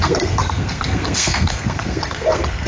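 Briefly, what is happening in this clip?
Horse trotting on a paved road in harness, pulling a two-wheeled cart: a steady clip-clop of hooves on asphalt that grows fainter as the horse moves away.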